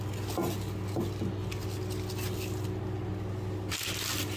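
A sharp knock and then a softer one, followed near the end by baking paper crinkling and rustling as a breaded chicken schnitzel is set down on a paper-lined metal baking tray, over a steady low hum.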